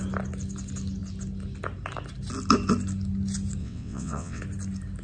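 Quaker parrot biting into a piece of raw red bell pepper: soft, scattered crunching and beak clicks, a couple of louder ones about two and a half seconds in, over a steady low hum.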